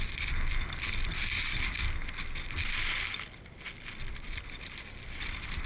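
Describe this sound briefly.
Blizzard wind gusting, with a hissing rush of driven snow and a low rumble of wind on the microphone.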